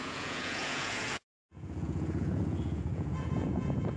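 Street traffic noise building up, a brief dropout about one and a half seconds in, then a motorcycle ride: the engine running under heavy wind rumble on the microphone.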